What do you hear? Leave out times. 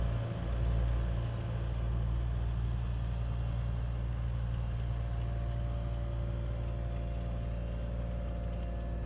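Compact excavator's diesel engine running steadily as its grapple lifts and swings a board.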